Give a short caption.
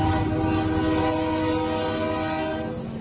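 Union Pacific diesel freight locomotives running past loudly, sounding their multi-note horn.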